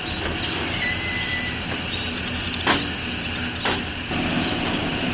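A wooden shop door being pushed open by hand, with a few sharp clicks and knocks and a brief faint squeak, over a steady low background hum.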